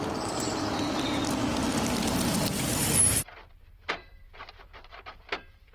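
Classic sports car driving up, its engine and road noise growing louder for about four seconds and then cutting off suddenly. After that, a quiet room with a few faint clicks and taps.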